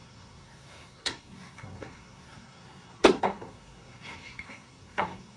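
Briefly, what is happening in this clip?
Woodworking clamps being released and taken off a glued-up bass body on a workbench: a string of scattered clicks and knocks.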